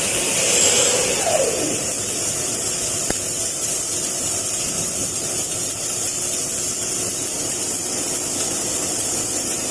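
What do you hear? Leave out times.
Electric welding arc crackling and hissing steadily while an overhead butt weld is run.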